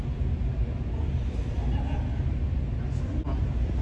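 A steady low rumble at an even level, with faint voices in the background.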